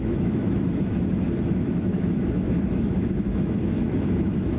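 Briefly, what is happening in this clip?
Cabin noise inside a Boeing 737-800 taxiing, its CFM56 engines at taxi idle: a steady low drone and rumble.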